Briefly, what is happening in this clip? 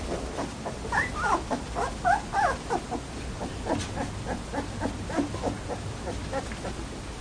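Young Greater Swiss Mountain Dog puppy whimpering.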